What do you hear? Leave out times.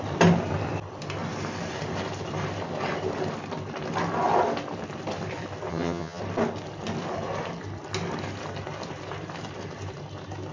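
Creamy egg korma gravy bubbling and sizzling in a non-stick kadai.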